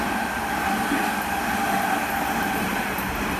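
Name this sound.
train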